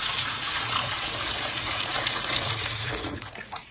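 Boiling water poured from a kettle into an air fryer basket, a steady splashing gush that tapers off and stops near the end.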